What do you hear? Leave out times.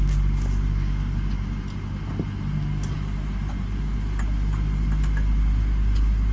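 Airliner cabin noise over the wing.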